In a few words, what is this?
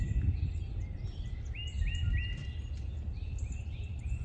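bird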